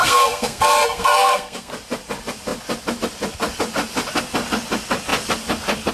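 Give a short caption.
Steam locomotive working a loaded coal train, its exhaust chuffing in a steady rhythm.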